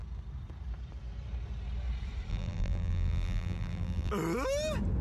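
Car engine and road noise heard from inside the cabin, a low rumble growing steadily louder as the car pulls away and speeds up. About four seconds in, a short loud pitched sound sweeps down and back up across it.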